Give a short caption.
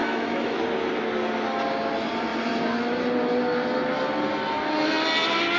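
Several racing motorcycle engines running at high revs on a race circuit, their notes overlapping and repeatedly climbing in pitch as the bikes accelerate.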